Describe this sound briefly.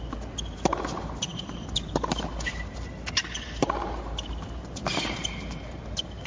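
Tennis rallies on a hard court: sharp racket strikes on the ball and bounces, with shoe squeaks and players' grunts.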